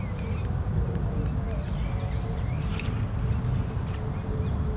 Jalan Puteri Hang Li Poh, Kampung Bukit China, Melaka, Malaysia - Evening in Bukit Cina
The recording is set in an old cemetery and the recorder is facing the many trees while the birds is making sounds. Lots of mosquitoes.
13 October, 18:53